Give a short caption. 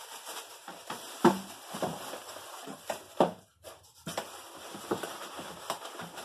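Plastic-bagged stereo units being handled and fitted into a cardboard box: rustling plastic with irregular small knocks against the cardboard.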